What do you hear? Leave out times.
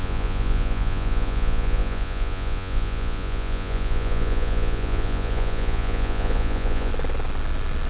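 Crowd voices and talk.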